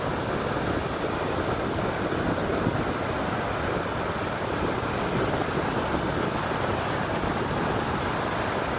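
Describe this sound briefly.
Steady rushing noise while cycling beside a river: wind on the phone's microphone from the ride, mixed with the rush of water going over the falls.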